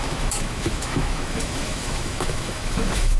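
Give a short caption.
Irregular sharp clicks and light knocks of hands working on a plywood jig with metal fittings.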